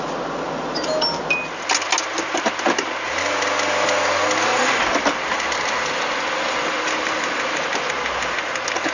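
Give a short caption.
Vehicle running as heard from inside, with steady road and tyre noise and a low engine note that rises and drops as it pulls away and changes gear.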